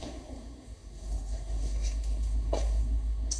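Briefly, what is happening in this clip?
Peeled cassava chunks dropped by hand into water in an aluminium pressure cooker, giving a few separate sharp plops and knocks against the pot.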